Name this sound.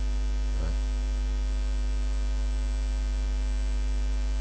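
mains hum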